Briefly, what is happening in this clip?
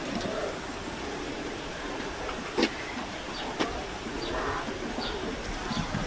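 A dove cooing, with a few sharp clicks.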